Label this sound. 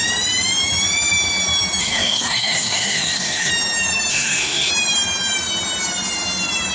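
washing machine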